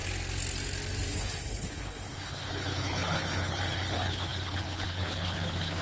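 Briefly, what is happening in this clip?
A heavy truck's diesel engine running steadily close by.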